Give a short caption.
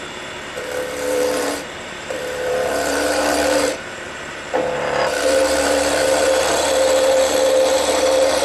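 Roughing gouge cutting a spinning wooden spindle blank on a wood lathe.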